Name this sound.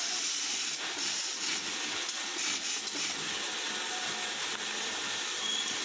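sewing machine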